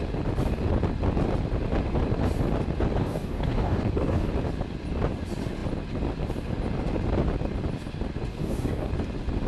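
Passenger train running at speed, heard from an open carriage window: a steady rumble of wheels on rails with wind rushing at the microphone and scattered faint clicks.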